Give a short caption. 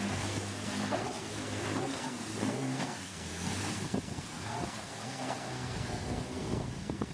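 Engine of a Narwhal Sea Jet 280 jet-drive inflatable boat running at speed through turns, its note rising and falling.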